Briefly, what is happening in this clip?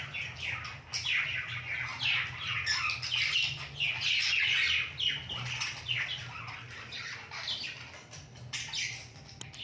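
Budgie (budgerigar) chirping and warbling in quick chattering runs.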